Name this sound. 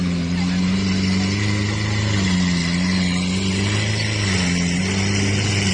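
car engine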